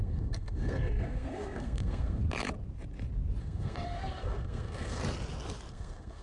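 Zip on a Lanshan 1 ultralight tent's outer door being pulled open in several drags, with one short, sharp rasp about halfway through.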